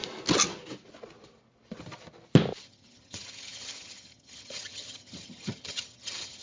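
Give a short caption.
Packing a cardboard shipping box: items knocked and shuffled on a table.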